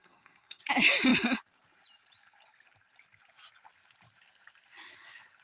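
Spring water trickling steadily from a pipe spout into a concrete channel, with a loud splash about half a second in as water is splashed onto a face from cupped hands, and a softer splash around four and a half seconds in.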